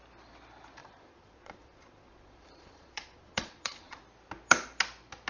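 Plastic display bezel of a Lenovo ThinkPad E15 Gen2 lid being pressed home by hand, its clips snapping into place. This makes a quick run of sharp clicks starting a little past halfway, the loudest about three-quarters of the way through.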